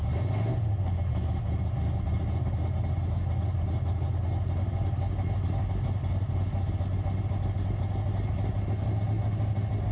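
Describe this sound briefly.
Chevy 389 cubic-inch small-block stroker V8 running steadily at a raised idle just after a cold start, with no choke and a big cam. It fires and keeps running now that the Davis Unified Ignition distributor's internal ground fault is fixed.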